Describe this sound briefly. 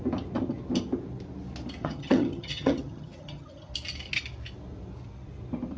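Irregular clicks, knocks and clatter of toilet cistern flush parts being handled and fitted inside the cistern, coming in clusters with short pauses between them.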